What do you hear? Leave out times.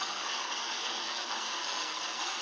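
Optare Solo bus engine running with its noisy fault, heard from inside the passenger saloon as a steady, loud, scraping mechanical noise with no let-up.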